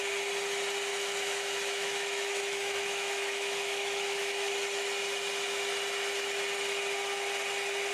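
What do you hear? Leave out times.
Blue Elephant CNC router's spindle running at a steady high whine while its bit routes a relief pattern into a wooden door panel, over an even rushing noise of the cut.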